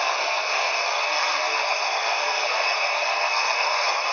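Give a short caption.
Quad bike (ATV) riding: a steady rattling, rushing noise, with the engine's pitch faintly rising and falling underneath.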